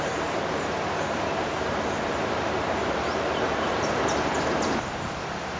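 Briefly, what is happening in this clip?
Steady rushing outdoor background noise in rainforest.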